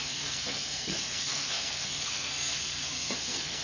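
Kitchen faucet running into a sink with a steady hiss, and a few faint knocks of dishes being handled while they are washed.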